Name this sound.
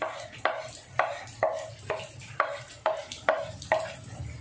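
kitchen utensil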